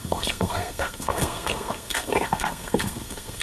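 Scattered soft clicks and rustles close to the microphone, irregular and with no steady rhythm, over a quiet background.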